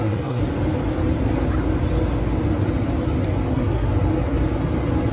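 Steady low rumble of motor vehicle traffic, an engine-like drone that holds level throughout.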